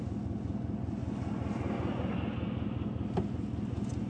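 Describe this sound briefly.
A 2004 Subaru WRX's turbocharged flat-four runs while the car drives.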